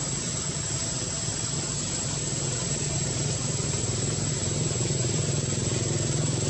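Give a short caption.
A motor vehicle's engine running.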